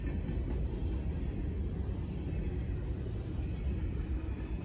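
CSX freight train's open-top hopper cars rolling past: a loud, steady rumble of steel wheels on the rails.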